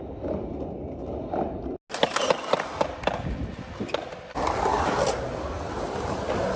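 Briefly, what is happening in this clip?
Skateboard wheels rolling on concrete with a steady rumble.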